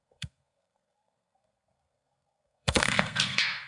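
Black-powder flintlock rifle firing a single shot about three seconds in: a sudden sharp report that trails off over about a second.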